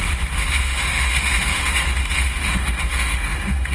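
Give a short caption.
Steady low rumble of a 4x4 driving over desert sand, heard from a camera mounted on its bonnet, with engine and wind noise.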